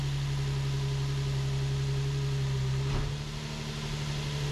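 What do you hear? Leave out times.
Nissan 350Z's 3.5-litre V6 starting.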